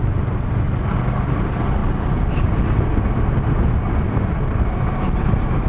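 Motorcycle riding at a steady pace, with a constant low engine and road rumble mixed with wind noise.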